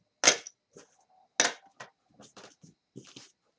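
Clay casino chips clicking together as they are picked up and set down in stacks on a felt craps table. Two sharper clinks come about half a second and a second in, then a run of lighter clicks.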